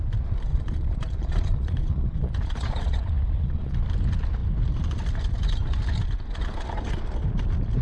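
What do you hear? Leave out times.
Mountain bike ridden down a rough woodland trail, heard from the rider's helmet camera: wind rumbling on the microphone, tyres running over dirt and rocks, and the bike rattling with many small knocks and clicks.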